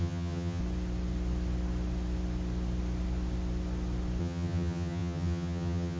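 Steady electrical hum with a layer of hiss, unchanging throughout; no distinct events.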